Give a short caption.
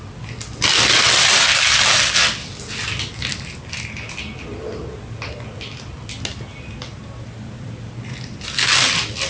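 Plastic piping bag of whipped cream crinkling as it is squeezed and handled.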